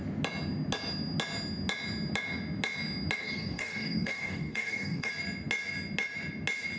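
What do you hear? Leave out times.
Gas forge burner running with a steady low rush, and over it a hammer striking hot steel held in tongs on an anvil.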